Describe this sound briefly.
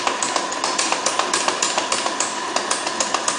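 Faema E61 espresso machine's pump running as a shot is pulled through the group head.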